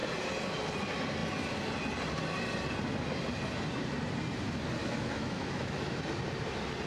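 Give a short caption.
Double-stack intermodal well cars of a freight train rolling past, a loud steady noise of steel wheels on rail.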